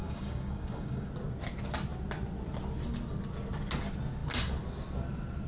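Panini Contenders football cards being handled as packs are gone through: a string of light clicks and snaps, the sharpest about four and a half seconds in, over a steady low hum.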